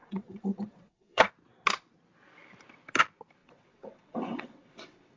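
A woman's muffled crying behind her hand: a few sharp sniffs and catches of breath, with short strained vocal sounds.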